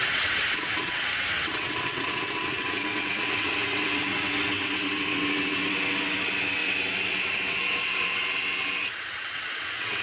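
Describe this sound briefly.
Cordless angle grinder with a thin disc grinding the edge of a steel plate being shaped into a knife blade: a loud, steady, hissing grind over the motor's whine.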